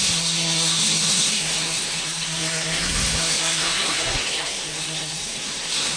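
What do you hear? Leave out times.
Eachine E120S micro RC helicopter flying: its electric motor and spinning rotor blades give a steady whine over a rushing hiss.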